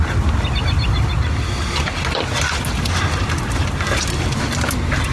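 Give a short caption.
A few sharp clicks and small taps of hands handling the terminals and nut on a truck's battery switch.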